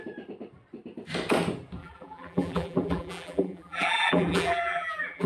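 A wooden door is swung shut several times, giving loud knocks as the newly fitted doorknob's latch catches in the strike plate, after a brief rattle of the latch at the start. A rooster crows about four seconds in.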